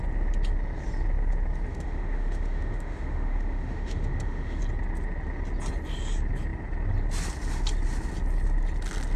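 Cooked lobster being pulled apart by hand and eaten: scattered small shell cracks and clicks with brief mouth and chewing noises, over a steady low background rumble with a faint high whine.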